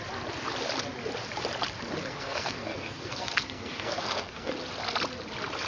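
Flood water sloshing and splashing as something moves forward through it, with irregular splashes about once or twice a second.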